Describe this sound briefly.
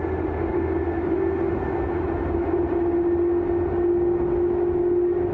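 Tokyu 8500 series electric train heard from inside the car as it accelerates.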